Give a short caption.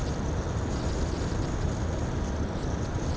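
Onboard sound of an RC plane in flight: a Turnigy D3536 brushless electric motor spinning an 8x6 propeller, a loud steady drone with a thin high whine, mixed with wind rushing over the action camera.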